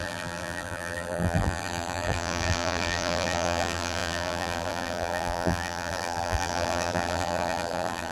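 BR Class 33 diesel locomotive running at low power as it moves slowly past, with a steady engine rumble and several sharp clanks of the wheels over rail joints and pointwork. The engine sound grows louder near the end.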